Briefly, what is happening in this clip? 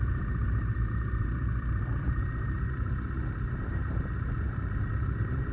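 Race motorcycle engines idling in a queue, the 2009 Kawasaki ZX-6R's inline-four nearest, with the pitch rising and falling now and then as throttles are blipped.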